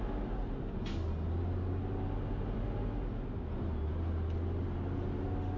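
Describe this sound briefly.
Kenworth cement mixer truck's diesel engine running steadily.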